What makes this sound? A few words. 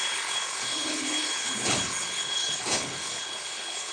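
steam train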